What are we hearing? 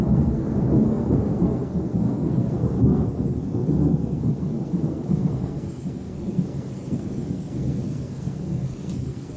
Soundscapes > Nature
STORM-Samsung Galaxy Smartphone, CU Thunderstorm, Rain, Distant Birds and Fire Truck Nicholas Judy TDC
Thunderstorm and rain; birds chirping and fire truck sirens heard in the distance.
birds, boom, chirp, crackle, crash, distance, field-recording, fire-truck, nature, Phone-recording, rain, rumble, siren, strike, thunder, thunderstorm